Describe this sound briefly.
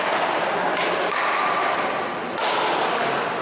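Badminton rally in a large echoing hall: a string of sharp racket hits on the shuttlecock, with players' shoes moving on the wooden court floor.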